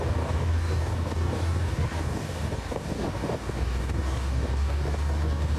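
A motorboat's engine drones steadily under the rushing of its churning wake, with wind buffeting the microphone. About three and a half seconds in, the engine note drops slightly lower.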